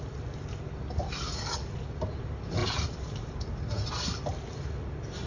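Metal spatula scraping and turning fried flat rice noodles in a steel wok, one scrape about every second and a half, over a steady low hum.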